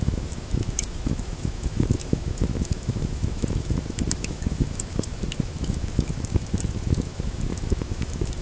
Soundscapes > Nature
Field recording of a dying campfire's embers with wind, plane, and vehicle noises in the background.